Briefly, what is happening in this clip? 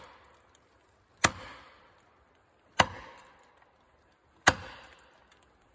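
Axe poll driving a blue plastic felling wedge into the back cut of a standing tree.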